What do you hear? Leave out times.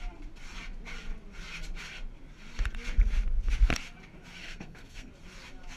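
People crawling through a narrow earthen tunnel.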